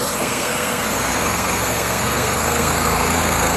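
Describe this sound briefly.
LEGO V-twin vacuum engine running on a vacuum cleaner's suction: a steady mechanical whirring noise.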